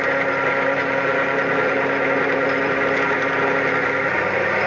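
A machine-tool electric motor running steadily with a hum made of several steady tones; one low tone drops out about four seconds in.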